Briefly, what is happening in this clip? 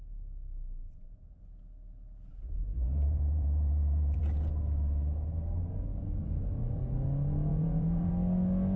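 2019 Lexus UX 200's 2.0-litre four-cylinder petrol engine accelerating hard through its CVT, heard inside the cabin.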